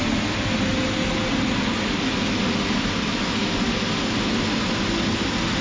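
A waterfall of nearly 100 m heard from close beside it: water falling onto rock in a loud, steady rush with a deep rumble.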